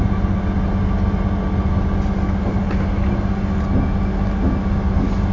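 Steady low mechanical drone from nearby construction machinery, with a constant low hum that does not change.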